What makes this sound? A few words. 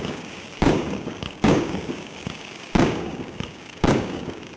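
fireworks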